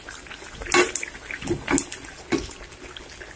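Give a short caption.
Egg bajjis deep-frying in hot oil in a steel kadai: a low sizzle with scattered pops and crackles. A few sharp clinks come from a metal slotted spoon touching the pan.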